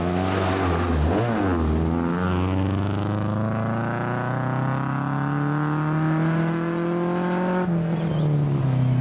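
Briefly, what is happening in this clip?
Hyundai Excel rally car engine at full throttle.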